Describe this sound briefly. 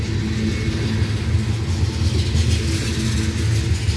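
Loaded covered hopper cars of a freight train rolling slowly past: a steady low rumble of steel wheels on the rails.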